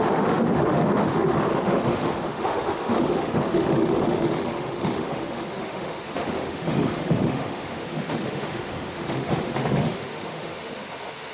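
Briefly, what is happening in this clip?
Thunder over steady rain.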